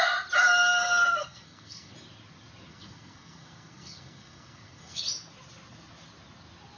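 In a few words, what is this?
rooster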